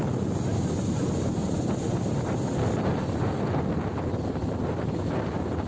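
Rescue helicopter hovering low overhead during a stretcher hoist: a loud, steady rotor and engine noise, with the rotor downwash buffeting the microphone.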